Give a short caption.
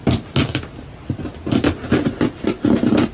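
Cardboard shipping box being opened by hand: sealing tape slit and pulled off, and the flaps worked open, with irregular knocks and rustling, scraping cardboard noise.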